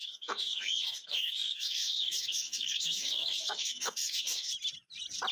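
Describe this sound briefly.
Many small birds chirping in a dense, continuous high chorus, with occasional lower calls and a few sharp clicks underneath.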